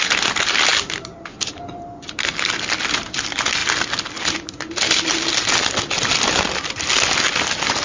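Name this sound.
paper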